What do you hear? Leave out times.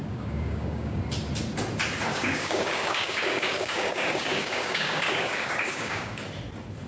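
A small group of people applauding by hand.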